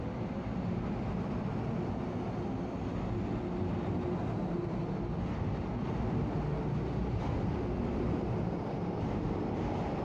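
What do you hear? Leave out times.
Hong Kong MTR M-Train electric multiple unit standing at a platform, humming steadily. Its doors close, and it pulls away with a whine that rises in pitch as it accelerates.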